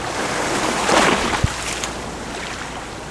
Sigtuna, Suecia - Mälar lake.
Soundscape by the sea in an area with a kind of ravine. The wind blows a little and hear the sea moved.
Paisatge sonor a la vora del mar en una zona amb una espècie de canyigueral. El vent bufa una mica i el mar d'escolta alterat.
Paisaje sonoro al lado del mar en una zona con una especie de cañada. El viento sopla un poco y el mar se escucha movido.
Sigtuna, Sweden, 12 August 2016, 14:00